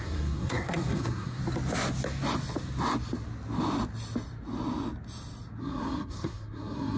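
Beekeeper's stainless-steel bee smoker being handled with a few metallic clicks and knocks, then its bellows pumped in regular puffs of air, about one to two a second, to get the lit fuel smoking.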